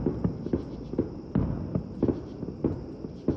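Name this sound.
fireworks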